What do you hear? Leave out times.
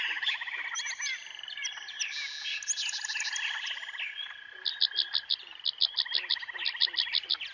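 Dense outdoor chorus of calling animals, frog-like and bird-like: a steady high drone under rapid repeated pulsing calls, clicks and short gliding chirps.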